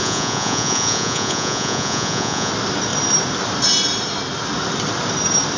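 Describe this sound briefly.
Metal lathe running and cutting a steel bar.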